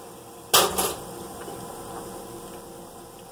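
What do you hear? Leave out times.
A man drinking from a can held tipped up to his mouth.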